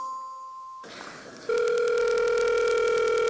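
Telephone ringback tone heard by the caller as an outgoing call rings at the other end: one steady ring lasting about two seconds, played over the room's speakers. Before it, a held tone fades out about half a second in.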